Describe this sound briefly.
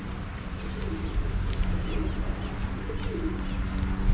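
Pigeons cooing in repeated low, rolling coos over a steady low hum.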